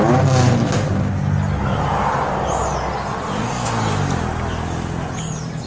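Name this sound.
vehicle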